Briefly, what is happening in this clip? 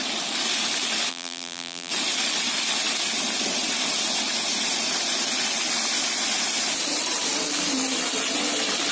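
Pavement fountain jets splashing back onto the wet paving: a steady hiss of falling water.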